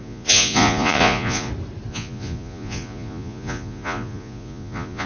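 Dry genista stems being handled and pushed into the wreath: two sharp crackles about half a second and half a second in, then scattered light clicks and rustles.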